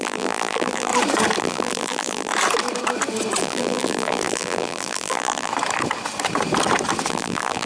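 Plastic fog light grille in an Audi A4 B8 front bumper being wiggled and pulled by hand: many irregular clicks and rattles of plastic as its hooks and clips work against the bumper.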